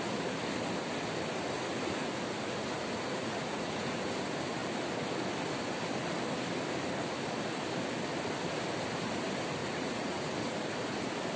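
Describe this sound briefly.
Rushing white water of river rapids pouring over rock: a loud, steady roar of churning water.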